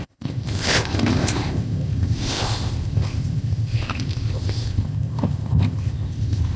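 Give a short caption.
A steady low motor hum.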